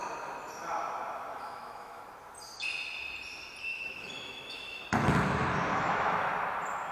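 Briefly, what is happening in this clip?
Futsal ball being kicked and bouncing on a sports-hall floor, with sharp hits ringing out in the hall's echo, and players calling out to one another.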